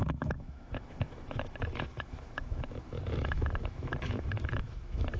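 Wind rumbling on the microphone, with scattered sharp clicks and knocks.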